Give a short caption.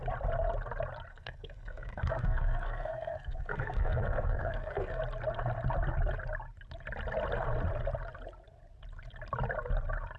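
Water rushing and gurgling around a GoPro Hero3's waterproof housing under a moving kayak, heard muffled through the case. It swells and eases in waves.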